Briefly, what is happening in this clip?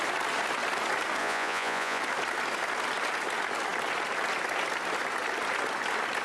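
Studio audience applauding: many people clapping at once in a dense, steady wash of claps.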